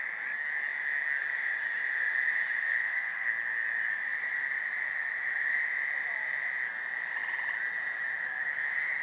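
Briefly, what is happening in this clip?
Chorus of about ten Fowler's toads calling together, their buzzing calls overlapping into a steady high drone. A few times a single gray tree frog gives a short, lower trill.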